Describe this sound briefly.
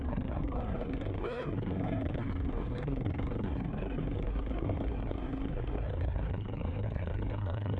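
Onboard sound of a motocross dirt bike's engine running as the bike rides off the track at low speed, loud and distorted on the bike-mounted microphone.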